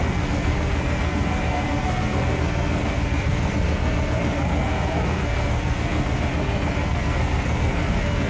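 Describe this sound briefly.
Power convertible-top mechanism of a 1960 Ford Thunderbird running, with a faint wavering motor whine, as the rear deck lid rises and the top begins to fold. Under it is the steady hum of the car's 430 cubic-inch V8 idling.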